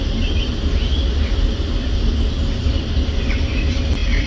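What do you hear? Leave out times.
Outdoor ambience of small birds chirping on and off, over a steady low rumble of background noise.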